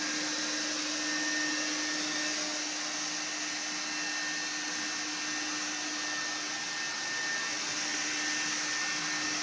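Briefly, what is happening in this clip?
Electric ULV cold fogger running steadily.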